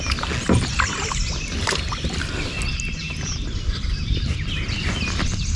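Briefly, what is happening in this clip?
Kayak paddling: a double-bladed paddle dipping and splashing in calm water at irregular intervals, with a few sharp knocks.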